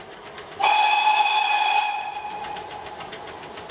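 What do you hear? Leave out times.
Steam locomotive whistle.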